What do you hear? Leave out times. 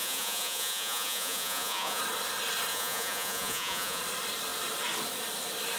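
Steam locomotive pulling away, heard from a carriage further back: sharp exhaust beats come faster and closer together as it gathers speed, over a steady hiss of steam.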